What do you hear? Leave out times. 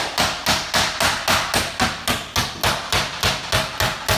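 Flat side of a meat mallet pounding a plastic-wrapped chicken breast on a plastic cutting board.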